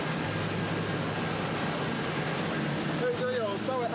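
Steady street noise from traffic and a stopped vehicle, with a low hum underneath. A person's voice starts about three seconds in.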